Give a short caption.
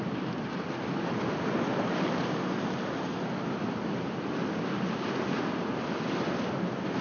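Surf and breaking waves with wind buffeting the microphone: a steady, fairly loud rush of water and wind.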